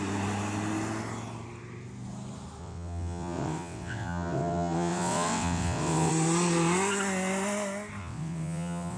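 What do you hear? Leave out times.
Supercar engines accelerating hard on a test track.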